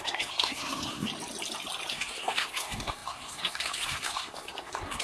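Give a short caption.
Heavy rain mixed with hail coming down in a thunderstorm, a dense, steady patter of countless small hits on concrete, soil and plastic garden pots.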